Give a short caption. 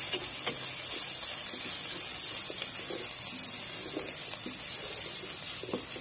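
Ground ginger-garlic paste sizzling in hot oil in a pan, stirred with a wooden spatula that scrapes the pan now and then.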